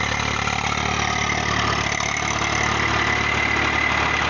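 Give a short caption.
Eicher 380 tractor's diesel engine running steadily under load while its rear-mounted rotavator churns through dry stubble soil: a steady engine hum under the rasping noise of the tilling blades.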